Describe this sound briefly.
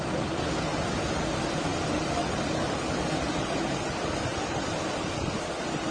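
Landslide of mine spoil and mud sliding into a flooded pit: a steady rushing rumble that holds at much the same level throughout.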